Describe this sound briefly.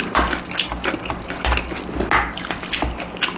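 Close-miked eating sounds from a person eating spicy bibimbap: chewing and mouth smacks with many short wet clicks.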